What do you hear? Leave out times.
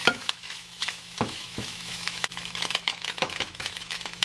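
Diced Spam and eggs frying in oil in a nonstick skillet, a steady sizzle, with a wooden spoon stirring and knocking against the pan in frequent short clicks.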